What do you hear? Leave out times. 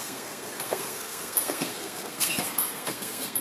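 Freight boxcars rolling slowly past, their wheels clicking and clacking irregularly over the rails.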